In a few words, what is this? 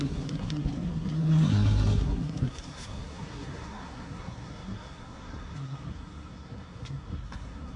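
car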